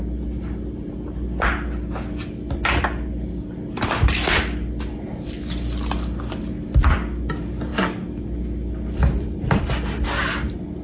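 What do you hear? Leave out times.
Kitchen knife cutting raw chicken breasts on a plastic cutting board: irregular sharp knocks and clicks of the blade hitting the board, mixed with the handling of pieces into a foil pan.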